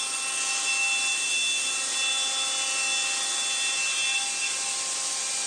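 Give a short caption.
CNC router spindle cutting a wood panel, with a steady rushing hiss of dust extraction under a high, steady whine.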